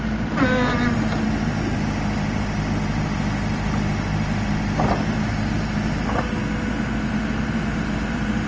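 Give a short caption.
Case 580 Super N backhoe's turbo diesel engine running steadily while the backhoe boom is worked on hydraulics.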